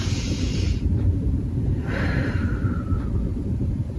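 A woman taking a deep breath: a breath in during the first second, then a longer breath out starting about two seconds in.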